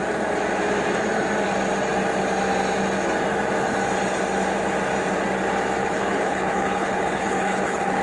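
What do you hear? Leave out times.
Diesel engine of a Hyundai crawler excavator running at a steady pitch.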